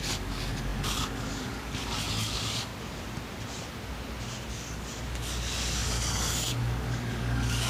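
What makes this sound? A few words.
pencil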